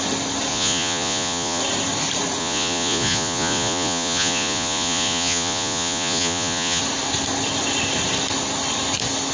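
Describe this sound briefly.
A hoof knife paring the horn of a cow's claw.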